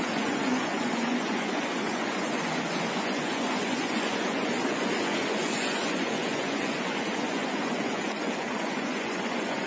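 Floodwater in a swollen river rushing and churning past: a steady, dense roar of water noise.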